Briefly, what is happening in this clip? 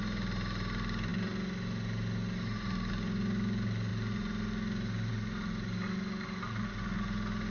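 Avant 218 compact loader's engine running steadily as the machine works soil, with a low, even hum.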